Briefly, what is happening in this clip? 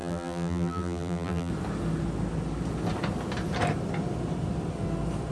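JCB backhoe loader's diesel engine running steadily while the backhoe arm digs into the hillside.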